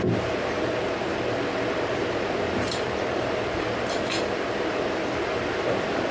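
Induction cooktop's cooling fan running steadily. Right at the start there are two low thuds as a steel bowl is set down on the counter, then a few light clinks of small steel dishes about three and four seconds in.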